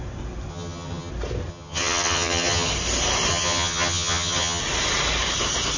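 Aerosol spray can hissing in one long continuous burst as it sprays onto a gold pendant held in setting shellac; the hiss starts abruptly about one and a half seconds in and eases slightly as it goes on.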